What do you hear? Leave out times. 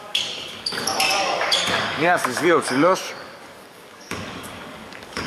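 A basketball bouncing on a hardwood court as a player dribbles at the free-throw line, the bounces echoing through a large, near-empty arena, with a few brief high squeaks among them.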